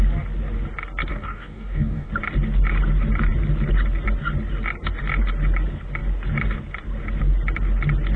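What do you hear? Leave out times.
Wind rumbling on the microphone of a camera riding aboard a small radio-controlled sailboat, swelling and easing in gusts. Many small ticks and splashes come from choppy water slapping the wooden hull as it sails.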